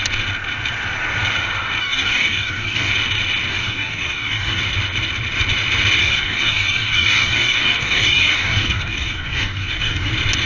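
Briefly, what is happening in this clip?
Steady wind rush and tyre roar from a cross-country mountain bike descending a road at speed, with a steady high hum over a low rumble.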